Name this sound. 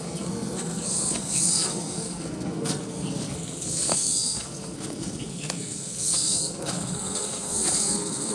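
insects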